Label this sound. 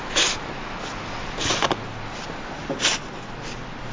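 snow shovel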